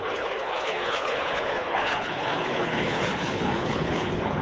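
A loud, steady aircraft engine noise from an airplane at an air show, with a deeper rumble building near the end.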